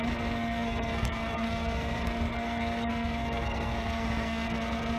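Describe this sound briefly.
Sport motorcycle's engine and exhaust at racing speed, its pitch climbing steadily under acceleration and dropping sharply at each gear change, several times.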